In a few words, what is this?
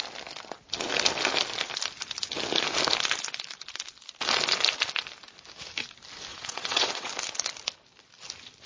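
slime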